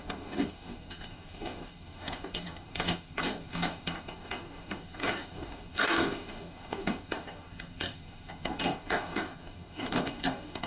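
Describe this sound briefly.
Hand tools and plumbing fittings being handled: an adjustable wrench clicking and knocking against brass boiler fittings.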